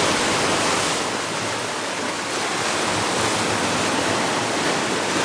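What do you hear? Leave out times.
Sea waves surging and breaking over rocks.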